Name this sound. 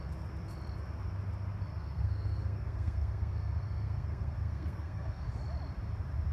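cricket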